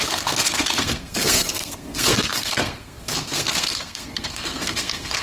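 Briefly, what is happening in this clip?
Ratchet wrench clicking in quick runs with short pauses as nylock nuts are run down onto the bolts that hold an aftermarket wave brake rotor to its carrier.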